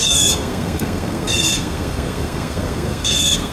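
A bird calling three times in short, high calls, about one and a half seconds apart.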